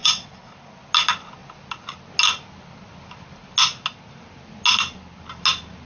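Two Bakelite bangles knocked against each other by hand: about six hard clunks, roughly a second apart and unevenly spaced, with a few lighter taps between. The dull clunk is apparently indicative of genuine Bakelite.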